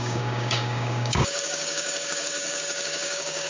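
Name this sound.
stand mixer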